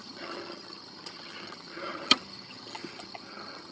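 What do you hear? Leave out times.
Electric starter cranking the two-stroke engine of a Lawn-Boy 8241AE mower on a cold start.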